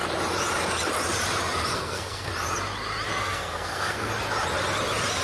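Radio-controlled stadium trucks racing round a dirt track, heard at a distance as a faint wavering motor whine over a steady noisy background.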